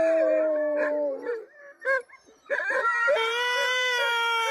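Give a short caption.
Greenland sled dogs howling together in a loud, overlapping din, the pack's excitement at getting-ready time before a run.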